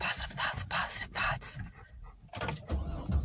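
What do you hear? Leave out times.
Keys rattle in the ignition.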